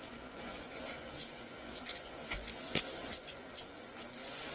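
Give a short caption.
A spatula mashing and smearing softened cream cheese against the side of a glass bowl, with soft squishing and scraping.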